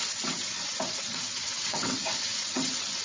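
Chopped onion, coconut pieces and chillies sizzling in hot coconut oil in a nonstick frying pan while they are sautéed until soft. A spatula stirs and scrapes the pan, making repeated short scrapes over a steady hiss.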